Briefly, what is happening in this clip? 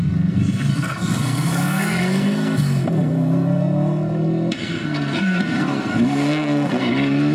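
Rally car engines revving hard through the gears as cars power through bends, the pitch climbing and dropping with each shift.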